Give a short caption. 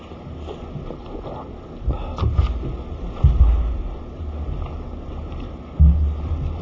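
Low room rumble with a few dull thumps.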